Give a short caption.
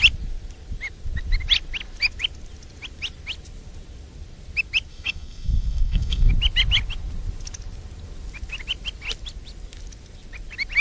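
Kars goose goslings peeping: short, high peeps in quick clusters, over a low rumbling noise that swells now and then.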